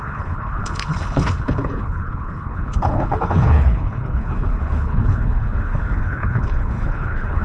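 Boat's outboard motor running steadily under way, a little louder between about two and a half and three and a half seconds in.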